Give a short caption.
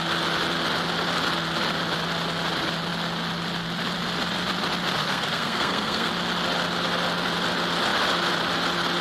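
Motor and propeller of an FPV model airplane in flight, picked up by its onboard camera: a steady drone that shifts a little in pitch, over the rush of air past the airframe.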